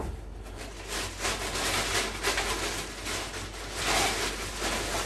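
Clear plastic bag rustling irregularly as a rifle is drawn out of it, loudest about four seconds in.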